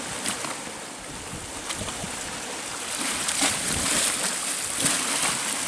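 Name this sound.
surf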